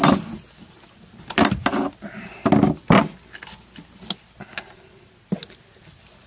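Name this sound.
power tool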